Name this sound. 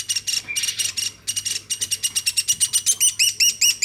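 woodpecker chick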